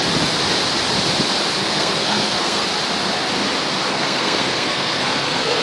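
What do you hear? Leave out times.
Waterfall pouring into a rocky pool: a steady, unbroken rush of falling water.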